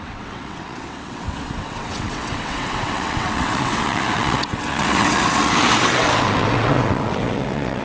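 A motor vehicle approaching along the road and passing close by. Its engine and tyre noise build steadily, are loudest about five to six seconds in, then ease off a little.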